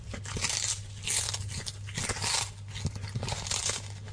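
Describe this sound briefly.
A cat chewing a small raw fish: crunching, tearing bites at irregular intervals, over a steady low hum.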